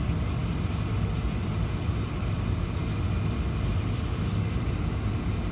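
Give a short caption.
Cabin noise of a Boeing 747-400 taxiing: its Pratt & Whitney PW4056 turbofans running at low taxi power, heard from a window seat over the wing as a steady low hum and rumble.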